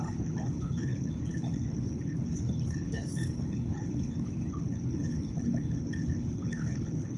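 Steady jet engine and airflow noise inside an airliner's cabin during the climb after takeoff: a deep even rumble with a thin, steady high whine above it.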